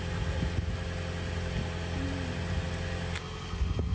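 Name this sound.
car engine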